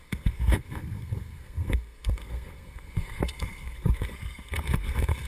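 Wind buffeting the camera's microphone as a low rumble, broken by a series of sharp knocks and clicks.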